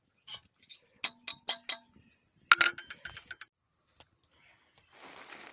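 Steel utensils clinking: a handful of quick metal taps, like a tea strainer knocked against a steel pot, then a single louder clink near two and a half seconds in. A short rustling hiss follows near the end.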